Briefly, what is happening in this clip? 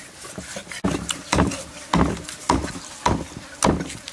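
Knife chopping on a wooden cutting board.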